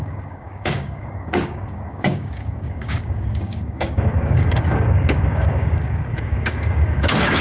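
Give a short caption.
A New Holland 4010 tractor's diesel engine starting: a low rumble builds.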